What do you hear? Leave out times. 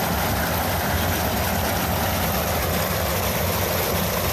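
Small waterfall in a mountain creek, water pouring over a log into a pool with a steady, unbroken rush.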